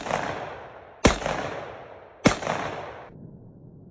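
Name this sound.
shotgun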